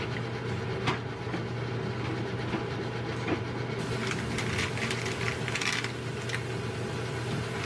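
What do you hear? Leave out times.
Sauce simmering in a wok on a gas stove, with a wooden spoon stirring and knocking against the pan, over a steady mechanical hum.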